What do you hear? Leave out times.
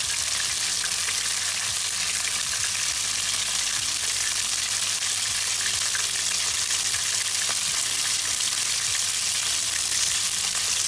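Whole king prawns frying in hot oil in a non-stick pan: a steady sizzle that holds evenly throughout.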